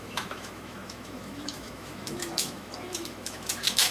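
Cooked mud crab shells being cracked and pulled apart by hand, giving scattered sharp clicks and crackles, with a quick cluster of louder cracks about four seconds in.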